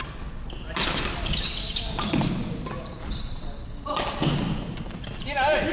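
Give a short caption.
Badminton doubles rally in a sports hall: repeated sharp racket strikes on the shuttlecock and short high squeaks of court shoes on the wooden floor.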